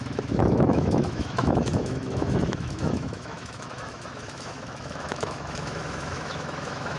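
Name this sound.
vehicle engine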